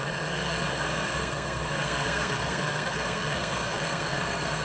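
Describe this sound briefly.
Handheld butane cartridge torch burning with a steady hissing roar while it heats a copper refrigerant pipe joint on an air-conditioner compressor for brazing.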